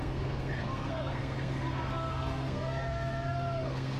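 Small propeller airplane's engine drone heard inside the cabin, loud and steady with a constant low hum.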